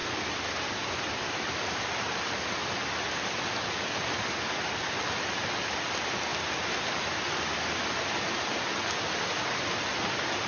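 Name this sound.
rain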